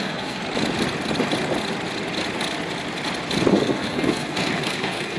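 Vintage tractor engine running steadily as it pulls a plough through the field, with a brief louder swell about three and a half seconds in.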